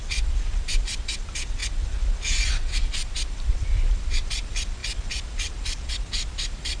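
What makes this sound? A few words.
spray can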